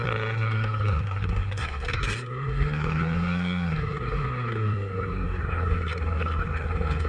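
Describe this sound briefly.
Engine of a Honda off-road machine running.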